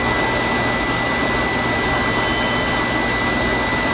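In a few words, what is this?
hum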